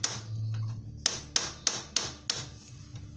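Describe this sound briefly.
Hammer striking metal on the clutch side of a Honda Win 100 motorcycle engine: three sharp taps.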